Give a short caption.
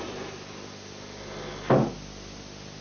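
Food bowls knocking and clattering against each other and the floor as they are handled during a meal: a scatter of short knocks.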